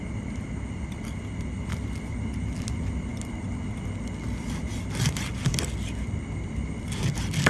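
A knife cutting through deep-fried crispy pork belly on a wooden board: two bouts of short crackling crunches from the crisp skin, about five seconds in and again about seven seconds in, over a steady low hum.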